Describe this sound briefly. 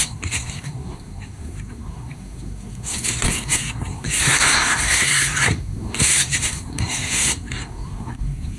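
Flat paintbrush rubbing over paper with acrylic paint, a string of short soft scratchy strokes.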